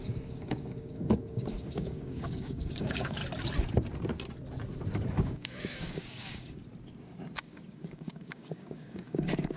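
A bass boat's motor hums low and steady, then fades out a little past halfway. Wind buffets the microphone, and sharp knocks and clicks of handling on the boat's deck come through it.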